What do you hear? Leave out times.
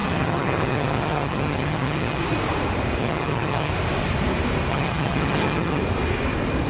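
Airbus A320-214's CFM56-5B jet engines running at taxi power as the airliner taxis: a steady rumble with a thin high whine held over it.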